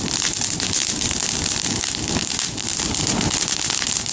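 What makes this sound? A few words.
bonfire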